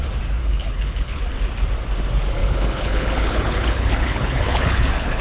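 Wind buffeting the microphone: a fluttering low rumble over a steady rush of outdoor noise.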